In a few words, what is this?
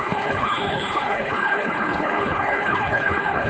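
siren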